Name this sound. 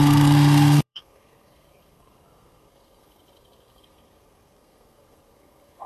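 motorcycle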